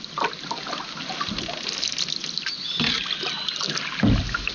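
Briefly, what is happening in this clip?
Canoe paddling: paddle strokes and water splashing and dripping, with occasional knocks of the paddle against the hull.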